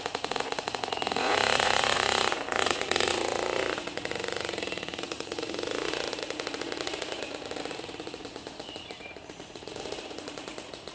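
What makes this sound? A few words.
dirt bike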